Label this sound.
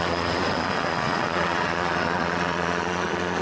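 truck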